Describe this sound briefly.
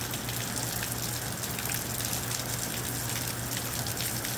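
Moderate rain falling steadily: a constant hiss dotted with the ticks of single drops.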